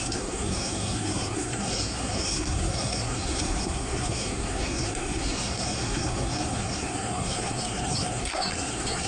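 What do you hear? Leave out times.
Insects chirping steadily in a quiet outdoor background.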